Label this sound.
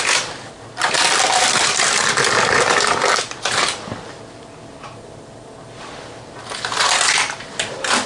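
paper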